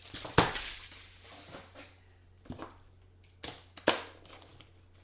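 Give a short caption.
A cardboard trading-card box being slit open with a small folding knife and handled: a few sharp taps and knocks.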